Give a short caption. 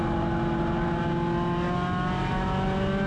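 Race car engine heard from inside its own cockpit, running hard under racing load. Its pitch climbs slowly.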